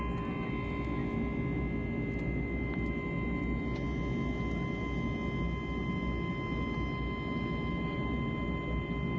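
Airliner turbofan engine heard from inside the cabin in flight: a loud, steady rush with a constant high whine of fixed tones over it. The sound cuts off abruptly just before the end.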